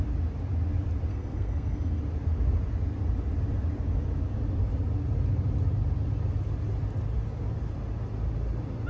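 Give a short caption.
Road and engine rumble inside a moving car's cabin.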